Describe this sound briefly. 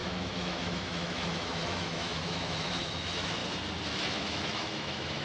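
A C-17 Globemaster III's four turbofan engines and a C-47 Skytrain's twin radial piston engines drone together as the formation passes low overhead.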